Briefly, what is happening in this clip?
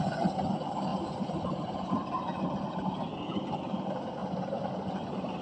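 An engine running steadily, with a rough, even drone.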